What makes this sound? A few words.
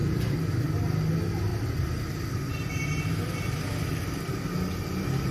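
motor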